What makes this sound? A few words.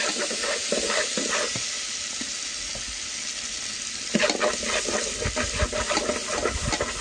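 frying garlic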